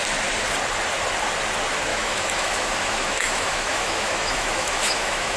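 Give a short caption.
Steady rush of a flowing river, with a few sharp clicks and snaps as an onion is peeled and cut with a knife.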